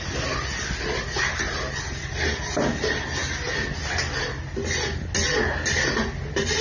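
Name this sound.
dishes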